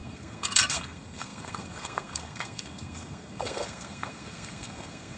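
Shallow stream water splashing and sloshing as hands work in it, over a steady hiss. The loudest splash comes about half a second in, with smaller ones later and another cluster around three and a half seconds in.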